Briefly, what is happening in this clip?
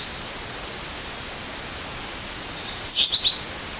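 Small songbird calling outdoors.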